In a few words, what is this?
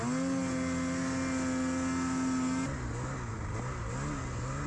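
snowmobile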